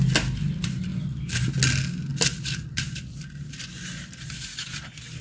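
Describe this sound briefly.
Fingers squishing and kneading a wet fish masala paste mixed with oil in a steel plate: irregular sticky crackling and squelching, with a few sharp clicks, over a steady low hum.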